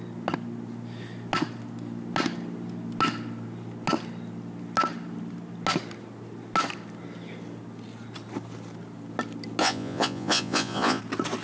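A wooden baton knocking on the spine of a Schrade SCHF1 fixed-blade knife, batoning it down through a board to split it. First comes a steady series of about eight knocks a little under a second apart, then a pause, then a quicker run of about ten knocks.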